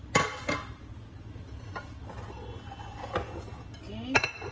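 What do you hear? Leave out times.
Kitchen dishes and utensils clanking.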